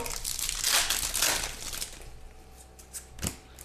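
Foil trading-card pack wrapper crinkling and rustling in the hands for about two seconds, then quieter handling with a single light tap near the end.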